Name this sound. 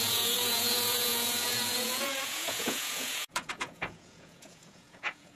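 power planer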